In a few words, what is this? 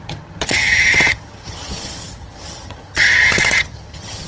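electric screwdriver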